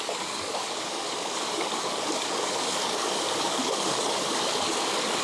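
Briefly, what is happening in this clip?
Steady rush of a small waterfall and stream. A few faint clicks come through as the camera is tilted on its tripod head.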